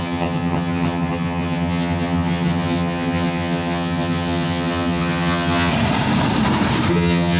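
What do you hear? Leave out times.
Freight train cars rolling along the rails.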